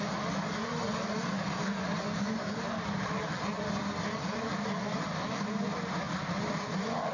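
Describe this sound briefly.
A pack of motocross bikes running hard together: a loud, steady din of several engines, their pitches wavering up and down as the riders work the throttles.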